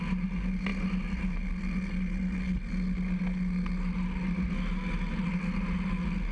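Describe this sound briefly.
Steady hum and rumble of a recumbent trike rolling at a constant pace on a concrete trail, picked up through the frame by a camera mounted on the front boom.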